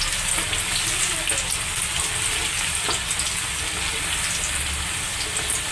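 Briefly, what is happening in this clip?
Pieces of tempeh deep-frying in hot oil in a metal wok.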